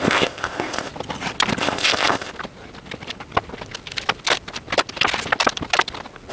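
Masking tape being pulled off the roll, torn and pressed down onto a vinyl dash trim panel: irregular crackles and short rasps with light taps.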